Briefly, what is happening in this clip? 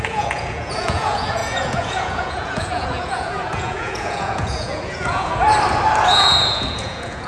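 Basketball dribbling and bouncing on a hardwood gym court during a game, among the voices of players and spectators.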